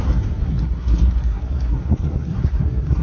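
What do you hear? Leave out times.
Deep, steady rumble of a vehicle driving.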